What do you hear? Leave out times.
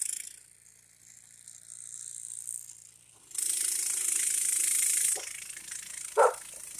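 Footsteps crunching through deep snow over the faint steady hum of a snowblower engine.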